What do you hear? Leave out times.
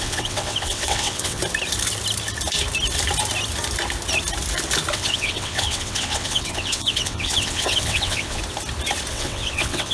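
Baby chicks and ducklings peeping softly in many short, high chirps while feeding from a metal bowl.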